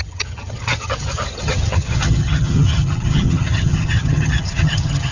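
A dog panting and grumbling in quick, rhythmic low pulses, following a brief dropout at the start.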